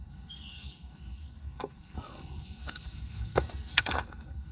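A few faint, sharp metal clicks and taps as a pry bar and hand tools work at the differential gear of a dismantled Tesla Model 3 rear drive unit, over a quiet outdoor background with one short bird chirp about half a second in.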